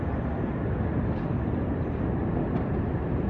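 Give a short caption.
Electric commuter train running on the tracks.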